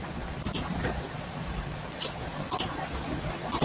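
Four short, sharp computer mouse clicks spread over a few seconds, some in quick pairs, as a screen share is being set up.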